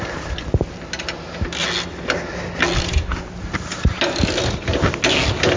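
17mm socket ratchet clicking in short repeated runs as the bolts of a jockey-wheel clamp bracket are tightened, with a few sharp metal clinks.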